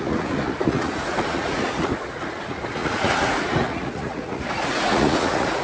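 Small waves breaking and washing up a sandy shore, the wash swelling twice, about halfway through and near the end, with wind buffeting the microphone as a low rumble.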